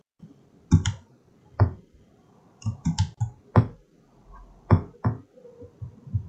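Computer mouse clicking: a dozen or so sharp clicks at irregular intervals, several in quick succession about halfway through.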